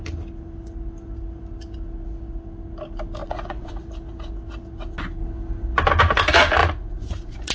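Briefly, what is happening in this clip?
Scattered small clicks and knocks of parts being handled over a faint steady hum.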